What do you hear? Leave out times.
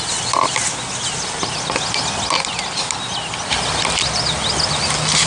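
Handling noise.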